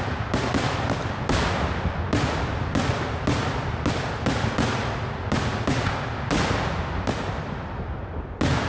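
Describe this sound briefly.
Daytime fireworks display.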